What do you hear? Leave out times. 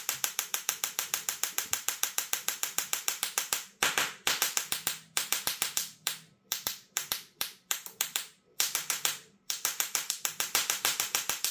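Small solid-state Tesla coil sparking from its discharge needle.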